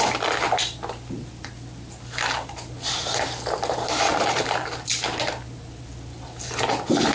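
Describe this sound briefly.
Food packaging crinkling and rustling in quiet, irregular bursts as food is handled.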